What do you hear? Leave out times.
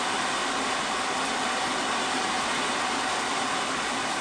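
Heavy monsoon rain falling in a steady, unbroken hiss, with no thunder.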